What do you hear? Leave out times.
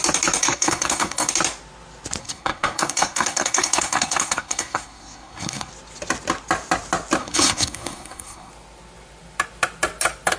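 A metal spoon stirring hot chocolate in a ceramic mug, clinking against the sides in several runs of fast clinks.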